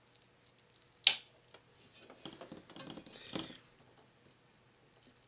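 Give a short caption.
Small plastic pieces being prised and pulled by hand off a DJM-400 mixer's metal top plate: scattered light clicks and knocks.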